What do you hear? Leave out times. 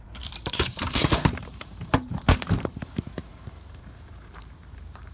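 Car tyre rolling over a pack of Mirinda soda bottles and crushing them: a low rumble.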